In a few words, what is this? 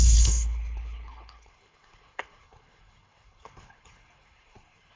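drum beat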